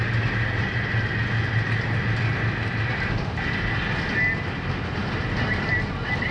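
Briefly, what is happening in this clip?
Heavy rain pouring down, with runoff streaming off a roof edge and splashing onto the ground. A steady low hum runs underneath.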